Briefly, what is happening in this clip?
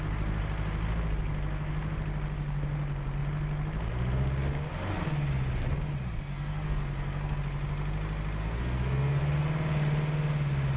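Land Rover Discovery 1's engine working off-road, its revs rising and falling again and again over rough ground, heard close from on the bonnet.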